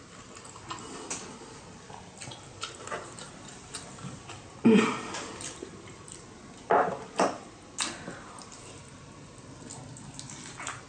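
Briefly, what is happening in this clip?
Close-miked wet chewing of salmon nigiri sushi: irregular sticky clicks, smacks and squelches from the mouth.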